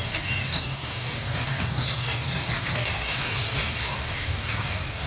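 A few short, high-pitched animal calls that glide up and then down, over a low steady rumble, with one sharp click near the end.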